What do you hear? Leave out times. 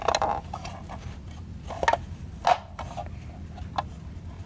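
Scattered light clicks and knocks of a small plastic toy rabbit hutch being handled.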